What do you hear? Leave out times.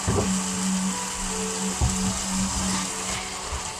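Beef mince and diced potato sizzling and bubbling in a frying pan with water just added to reduce.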